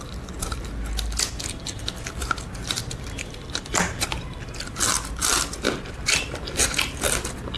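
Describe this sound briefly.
Close-miked eating: a person chewing fufu with okra soup and crab.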